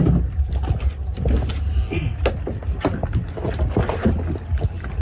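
Irregular light knocks and slaps in a small boat as a pile of freshly caught fish is handled, over a low steady rumble.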